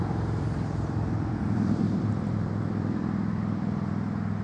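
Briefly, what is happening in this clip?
Steady low hum of a motor vehicle engine running nearby.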